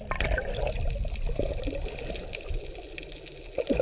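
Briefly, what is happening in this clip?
Seawater sloshing and gurgling around a camera held just under the surface by a snorkeler.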